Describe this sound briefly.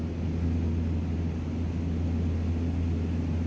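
Cabin noise inside a de Havilland Canada DHC-6 Twin Otter on landing approach: the steady low drone of its two PT6A turboprop engines and propellers.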